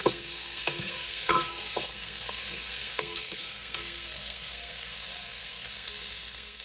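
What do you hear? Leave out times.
Chopped vegetables frying in oil in a nonstick pan, a steady sizzle.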